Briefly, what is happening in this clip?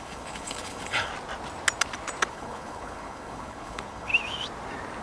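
A dog's paws rustling through dry fallen leaves, with a few sharp clicks.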